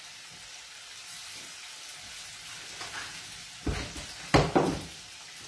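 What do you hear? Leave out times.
Asparagus pieces frying in a pan on a gas stove: a steady sizzling hiss. A few knocks and clunks cut across it.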